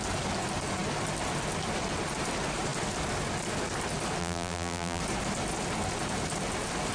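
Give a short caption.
Steady rain falling on rooftops, an even hiss without a break.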